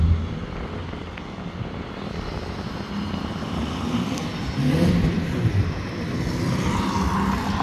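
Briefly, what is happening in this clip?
Road traffic passing through an intersection.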